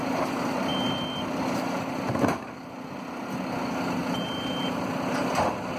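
Automated side-loader garbage truck running, its diesel engine and arm hydraulics working as the yellow gripper closes on a trash cart and begins to lift it. A clunk comes about two and a half seconds in, and two short, high beeps come a few seconds apart.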